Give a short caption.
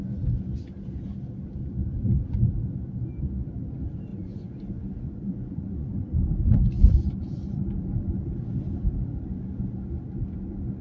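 Road and engine noise inside a car's cabin while driving: a steady low rumble with a few brief thumps.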